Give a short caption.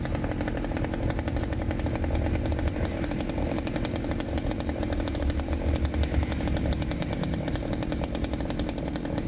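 Two-stroke chainsaw cutting into the trunk of a large rain tree.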